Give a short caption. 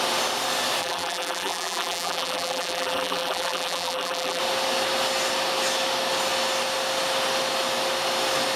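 Dewalt table saw running steadily at full speed while a laminate flooring plank is fed through the blade along the fence.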